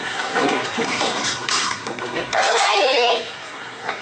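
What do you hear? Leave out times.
Children's voices: unclear chatter.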